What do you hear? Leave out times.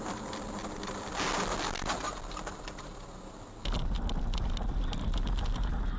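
Dashcam audio from inside a moving car: steady road and engine noise.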